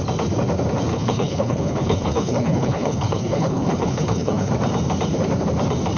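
A long freight train of open-top wagons rolling past at close range, a steady noise with a rapid clatter of wheels over the rails.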